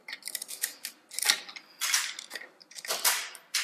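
Lego plates and bricks being pulled apart: a string of sharp plastic clicks and snaps, with louder snaps near the middle and about three seconds in.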